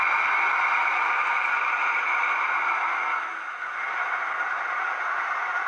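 Diesel engine running sound from a model locomotive's DCC sound decoder, played through the model's small speaker, steady with little bass. The note changes a little before halfway, with a brief dip in level, then carries on.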